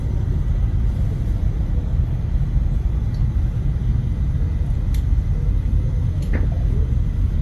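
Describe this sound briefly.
Steady low outdoor rumble with a few faint scattered clicks.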